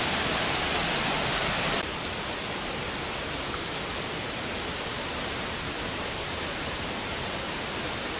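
Steady rushing roar of waterfalls and running water, without pause. It drops a little in level about two seconds in, then holds steady.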